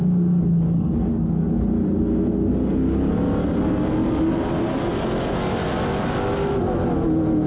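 Vintage modified race car's engine heard from inside the cockpit at racing speed. The revs hold, then climb steadily for several seconds, then fall off about six and a half seconds in and begin to build again.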